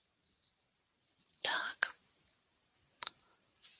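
A brief breathy whisper close to a headset microphone about halfway through, followed at once by a sharp click, and another click about a second later.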